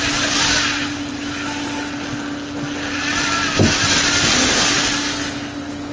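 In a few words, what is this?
toy motor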